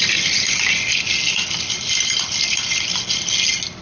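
Long bar spoon stirring crushed ice and liquid in a glass tumbler: a continuous light, high clinking and crunching of ice against the glass.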